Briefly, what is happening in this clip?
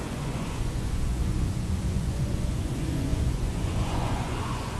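Steady low rumble of engine and road noise inside a moving car's cabin, with a few gentle swells.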